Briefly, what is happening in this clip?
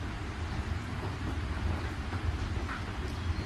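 Heavy rain falling on a moving car's windshield and roof, heard from inside the cabin, with scattered drop ticks over a steady low rumble of the car on the road.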